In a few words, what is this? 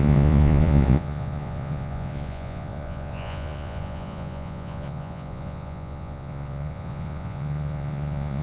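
motorcycle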